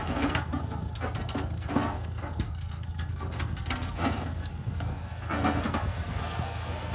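Heavy diesel engine of earthmoving machinery running steadily, with irregular short bursts of noise over it.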